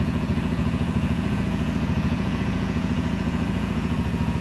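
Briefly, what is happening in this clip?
Zipp Scrambler 125's single-cylinder 125 cc engine idling steadily through its stock stainless exhaust, heard in a garage.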